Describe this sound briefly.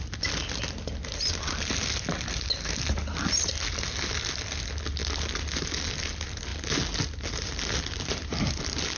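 Thin plastic polybag being picked at and pulled open by fingers: continuous crinkling with some tearing, and a few sharper, louder crackles.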